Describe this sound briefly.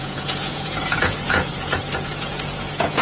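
Strips of taro root (arbi) sizzling in a nonstick kadai while a spatula stirs and tosses them, giving repeated scrapes and taps against the pan over a steady frying hiss.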